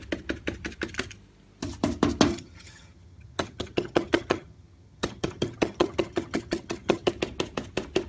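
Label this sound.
paintbrush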